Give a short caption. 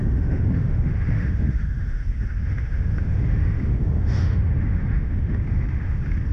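Wind buffeting a GoPro action camera's microphone over a steady low rumble of 29er mountain bike tyres rolling on a dirt singletrack.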